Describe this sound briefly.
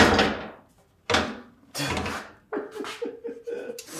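A heavy electric motor being shoved and rocked in a sheet-steel planer base, trying to seat it on its mounting studs. Irregular clunks, thuds and scrapes of metal against metal.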